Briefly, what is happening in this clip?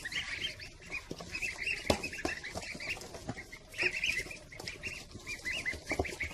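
Baby chicks peeping: many short, high chirps overlapping without a break.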